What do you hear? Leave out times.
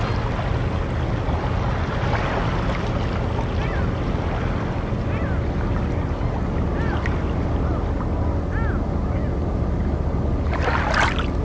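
Dark ambient sea soundscape: a steady deep rumble of water with held low drone tones beneath it and faint short chirping calls scattered throughout.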